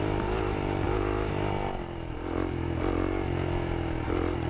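Suzuki DR-Z400 supermoto's single-cylinder four-stroke engine running as the bike rides along. Its pitch dips and breaks briefly about two seconds in, then holds steady.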